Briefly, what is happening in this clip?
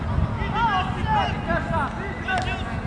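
High-pitched shouts from young footballers calling to each other during play.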